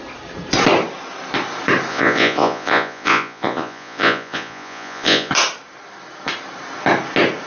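Oxyhydrogen (HHO) gas from a homemade electrolysis generator popping as a torch flame ignites it at the outlet: about twenty sharp pops at irregular intervals. The loudest pops come about half a second in and near the end.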